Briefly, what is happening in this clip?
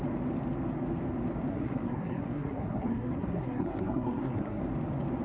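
Steady cabin noise of a Boeing 737-800 jet airliner in cruise: a constant low rumble of engines and rushing air with a steady hum, unchanging throughout.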